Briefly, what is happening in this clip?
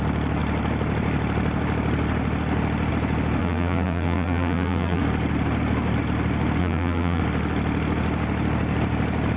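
Al-Ghazi tractor's diesel engine running steadily under load as it drives a front-mounted reaper binder cutting wheat.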